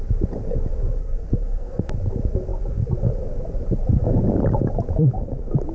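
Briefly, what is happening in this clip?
Underwater sound picked up by a diver's camera.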